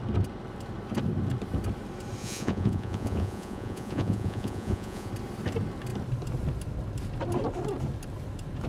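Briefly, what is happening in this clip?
Traffic on a snow-covered road: vehicle engines running and tyres in slush.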